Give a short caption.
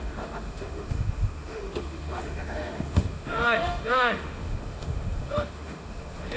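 Football match sounds: players' distant shouts.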